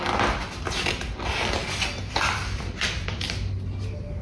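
Paper rustling as a picture book's page is turned and handled, in three short swishes.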